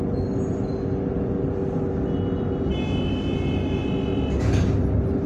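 Inside a ZiU-682V trolleybus: a steady electric hum with high steady tones in the middle and a short sharp hiss about four and a half seconds in. Near the end the trolleybus's electric traction motor starts with a rising whine as it pulls away from the stop.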